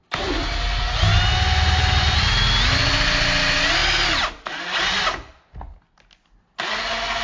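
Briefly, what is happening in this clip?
Cordless brushless drill driving a long bit through the wall behind an outlet box. The motor whines in two long runs with a short stop between them.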